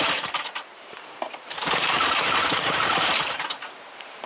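Snowmobile engine revving hard in two long bursts, dropping back toward idle about a second in and again near the end. The machine is straining while stuck on bare, snowless ground.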